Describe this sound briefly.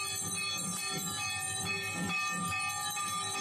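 Temple aarti bells ringing and clanging without a break: several sustained ringing tones layered over a fast, dense run of strikes.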